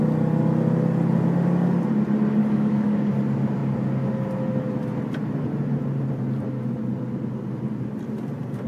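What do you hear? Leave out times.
Audi 80 quattro's 2.3-litre five-cylinder engine heard from inside the cabin.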